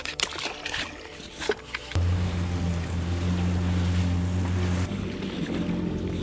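Jet ski engine coming on suddenly about two seconds in and running hard with a steady low drone, then easing to a lower steady run for the last couple of seconds. Before it starts, light clicks and rattles of gear being handled.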